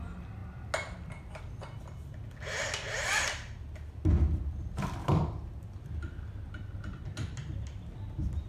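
A cordless drill and a 4-inch hole saw being handled while the hole saw is fitted to the chuck: scattered clicks and light knocks, a scraping rub lasting about a second, then two sharper knocks about a second apart. The drill motor is not running.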